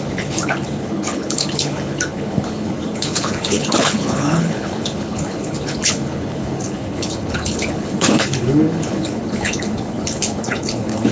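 Pikeminnow being handled in a bucket of water: wet splashing and dripping, with sharp knocks about three and a half and seven and a half seconds in, over a steady low hum.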